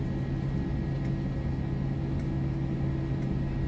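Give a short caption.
An Airbus A321's jet engines running at taxi power, heard inside the cabin beside the wing. The sound is a steady rumbling drone with a low hum and a higher steady tone over it.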